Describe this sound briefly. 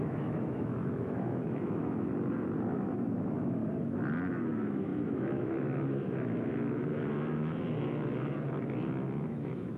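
Engines of several racing three-wheeled ATVs (ATCs) revving hard and backing off as they run the dirt track. Their pitches rise and fall over one another.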